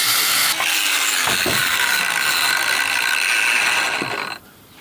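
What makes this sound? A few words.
circular saw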